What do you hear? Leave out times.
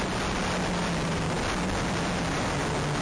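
Banger racing car's engine heard from on board during a race, loud and unbroken, its pitch rising and falling as it accelerates and lifts through the corners, with a rough noise over it.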